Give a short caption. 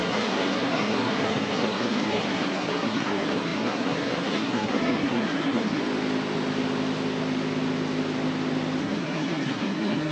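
A steady low mechanical hum with several even tones, running throughout.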